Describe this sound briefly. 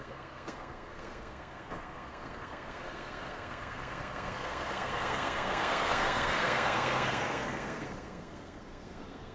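Road vehicles passing by, heard as two swells of engine and tyre noise.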